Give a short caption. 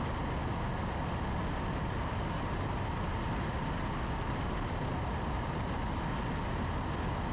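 Mi-8 helicopter turbine engines and rotor running in low-level flight, heard from on board: a steady dense noise with a thin whine.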